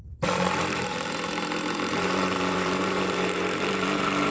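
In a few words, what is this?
impact driver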